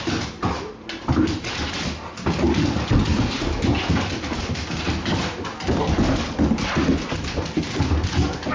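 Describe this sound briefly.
Dogs' claws clicking and scrabbling on a hardwood floor as they pounce on a moving light spot.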